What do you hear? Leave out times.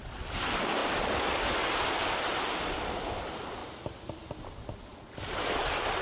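Small waves washing up on a sandy beach. Two surges of surf rush.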